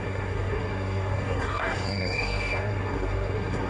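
Ditch Witch 3000 stand-on skid steer's engine running steadily at idle, with a short metallic screech and clank about two seconds in as the pallet forks are released from the quick-attach plate.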